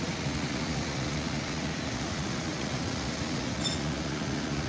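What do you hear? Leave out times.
Steady rushing background noise.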